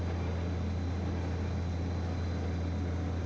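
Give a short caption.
Tractor engine running steadily under load while pulling a small square baler through grass hay, a constant low drone with the baler's machinery running along with it.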